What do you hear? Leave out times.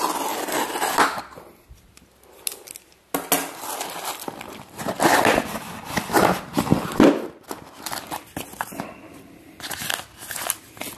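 Unboxing noises: a cardboard box slit open with a serrated pocket knife and handled, with scattered clicks and rustles.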